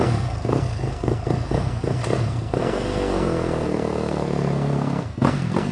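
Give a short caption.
Yamaha YZ250F's four-stroke single-cylinder motocross engine idling with an even, fast pulse.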